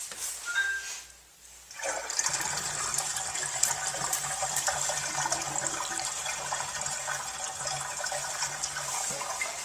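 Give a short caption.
Water draining out of a filled Jacuzzi Elite Series whirlpool bathtub.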